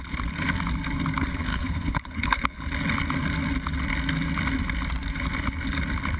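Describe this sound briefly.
Mountain bike rolling along a dirt singletrack, heard as a steady, loud rumble of wind and riding noise on the bike-mounted camera's microphone, dipping briefly a few times.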